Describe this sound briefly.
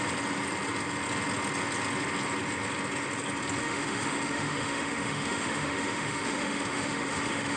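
Denpoo DWF-073HT single-tub automatic top-loading washing machine running its normal wash cycle: a steady, even mechanical hum.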